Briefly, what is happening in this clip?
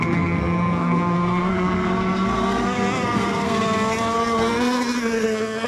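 Engines of several racing radio-controlled model boats running at high revs together, their overlapping pitches wavering up and down as the boats speed along and turn.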